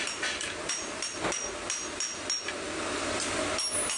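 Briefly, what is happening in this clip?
Hand hammer striking a steel sickle blade on an anvil.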